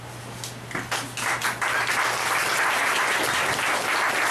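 Audience applause: a few scattered claps about a second in, quickly building into steady clapping from many hands.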